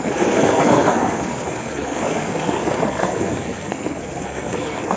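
Small sea waves washing against and over a shoreline rock, a swell of splashing surf loudest about a second in and a smaller one around three seconds.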